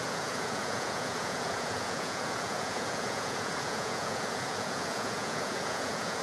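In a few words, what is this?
water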